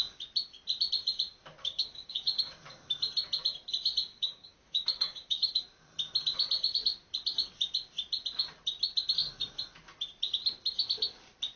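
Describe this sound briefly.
Female goldfinch giving its 'pit pit' call over and over.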